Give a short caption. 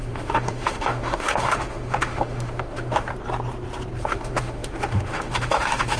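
A bristle chip brush scrubbing and dabbing epoxy inside a thin plastic RC boat hull: irregular scratchy taps and rubs that come in short clusters, over a low steady hum.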